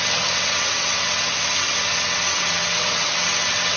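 Cordless drill spinning a wire wheel brush against a steel block, giving a steady whirring hiss as the bristles scrub the metal surface clean.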